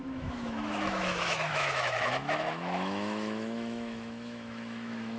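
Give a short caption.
Drift cars sliding through corners: engines revving up and down hard, with three long stretches of loud tyre squeal as the rear tyres break loose and smoke.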